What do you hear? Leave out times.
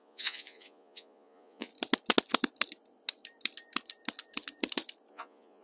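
Handling noise from electrical work with hand tools and flexible conduit.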